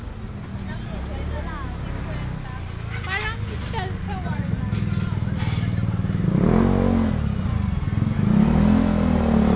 南機場夜市, Wanhua Dist. - Walking in the night market
Walking in the night market, traffic sound
Zhongzheng District, 中華路二段315巷5弄117號, 28 April 2017